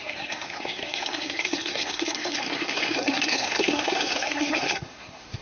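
Water running from a rain barrel spigot into a watering can, filling it. The sound grows louder and cuts off about four and a half seconds in.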